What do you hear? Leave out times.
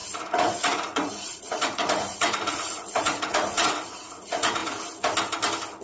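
Metal spoon stirring and scraping split moong dal around a small frying pan as the lentils roast.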